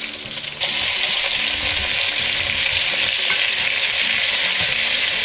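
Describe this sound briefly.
Chopped onion and bell pepper sizzling on browned smoked sausage in a hot pot as they are stirred in with a spoon.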